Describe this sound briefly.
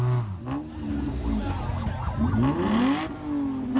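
A car engine being revved. The revs climb and fall back.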